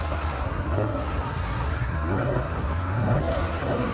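Passing cars' engines and exhausts making a loud, steady, deep rumble, with a few short rising and falling revs in the second half.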